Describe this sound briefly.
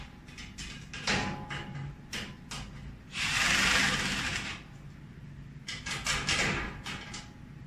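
Cordless electric screwdriver driving screws to fasten a bracket to a steel stand.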